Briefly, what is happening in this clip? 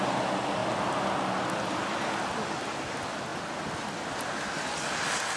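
Heavy diesel road train approaching and passing on a wet highway: engine drone building to a loud pass, with tyres hissing through water.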